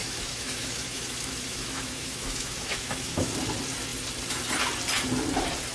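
Food sizzling in a hot frying pan, a steady hiss, with a few light clicks about three and five seconds in.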